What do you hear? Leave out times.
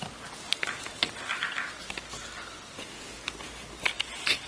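Small handling noises of fingers working a thin steel linkage wire and tiny fittings: scattered light clicks and rustles.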